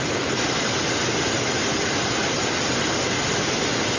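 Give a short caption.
Several rapier looms running together: a loud, dense, steady mechanical clatter that never lets up.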